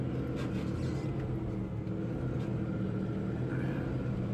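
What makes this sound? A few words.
engine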